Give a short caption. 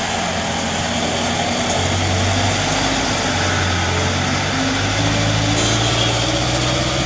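Mini bus engine running as the bus works round a tight hairpin bend, its pitch sliding up and down with the throttle. It is a little louder as the bus passes close and fades as it pulls away uphill.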